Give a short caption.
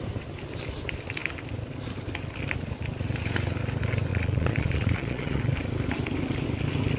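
Bicycle riding over a dirt and gravel path.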